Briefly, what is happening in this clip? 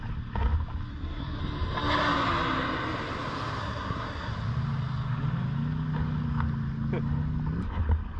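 ATV engine accelerating.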